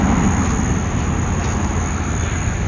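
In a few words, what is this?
insects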